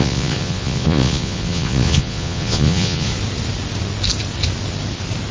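A hamster nibbling cat grass: faint, scattered small clicks and snips as it bites the blades, with a louder tick and soft bump about a second in.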